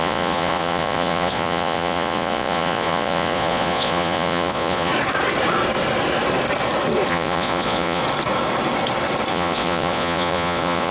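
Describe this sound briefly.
Hostess snack cake on a wooden skewer deep-frying in a pot of oil.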